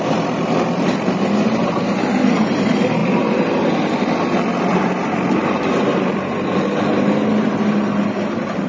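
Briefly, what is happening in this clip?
Steady diesel engine noise from a Mahindra 575 DI tractor's four-cylinder engine pulling a loaded trolley, mixed with a JCB backhoe loader's engine running close by.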